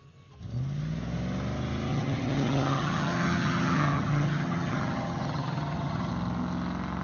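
A 1966 Ford Mustang's 302 V8 accelerating hard past, starting abruptly about half a second in. The engine note rises in pitch as the car speeds up, then falls as it goes by and holds steady as it drives off.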